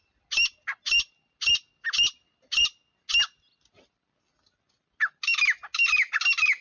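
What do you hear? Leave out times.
Female grey francolin calling: about seven sharp, evenly spaced notes.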